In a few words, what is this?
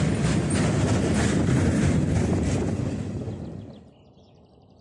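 freight train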